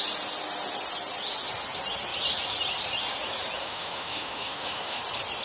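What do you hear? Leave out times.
Steady, unbroken high-pitched drone of cicadas.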